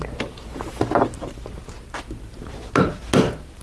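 A mallet striking a rivet setter twice, a short sharp knock each, setting a double cap rivet through a leather strap, after a few light clicks of the rivet and strap being handled.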